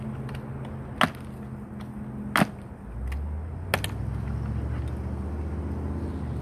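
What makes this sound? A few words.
air gun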